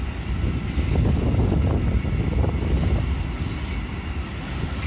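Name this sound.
freight train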